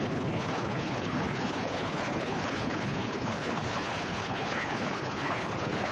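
Steady, loud wind rushing over a phone microphone on a moving motorcycle, drowning out most other sound.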